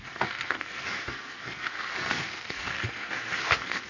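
Thin plastic carrier bag rustling and crinkling as it is handled and groceries are pulled out of it, with one sharp tap about three and a half seconds in.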